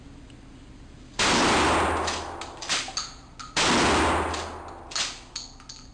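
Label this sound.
shotgun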